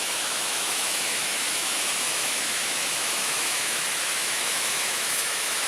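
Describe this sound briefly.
Steady rushing of the Sandanska Bistritsa, a mountain river: an even, unbroken hiss of running water.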